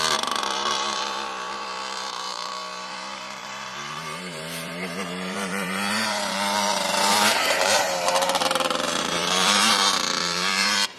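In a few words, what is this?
ATV engine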